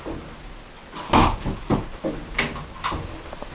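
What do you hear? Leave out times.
Thumps and knocks of someone climbing down a stepladder and stepping onto a wooden floor.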